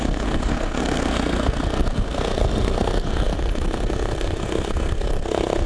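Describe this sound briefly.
Motorcycle engine running under way, its pitch stepping up and down several times with throttle and gear changes, over a heavy low rumble of wind on the microphone.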